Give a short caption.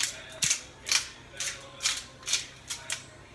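Disposable pepper grinder twisted by hand over salmon fillets.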